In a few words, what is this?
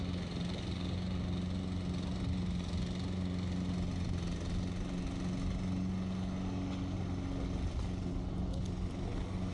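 lawn mower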